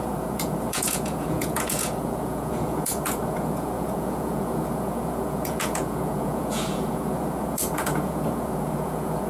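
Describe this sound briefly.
Scattered sharp clicks and taps of hard plastic model-kit parts and sprue frames being handled, about ten in all at irregular intervals.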